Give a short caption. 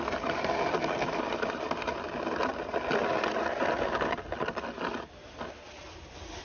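Plastic snow shovel blade scraping along asphalt as it pushes snow, in three strokes.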